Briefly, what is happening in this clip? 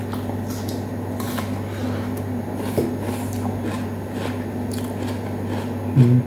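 Close chewing of a bite of a firm, juicy, unripe green stone fruit: scattered wet crunches and squelches from the mouth over a steady low background hum.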